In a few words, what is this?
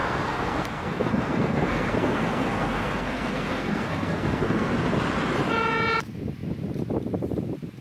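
siren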